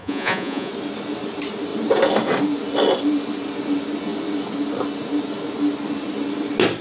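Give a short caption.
Small hard clicks and clacks of 3D-printed plastic cubes with embedded ball magnets being handled.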